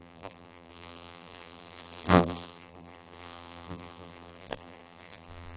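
A few sharp knocks and clicks of something being handled, the loudest a single thump about two seconds in. A steady low hum starts near the end.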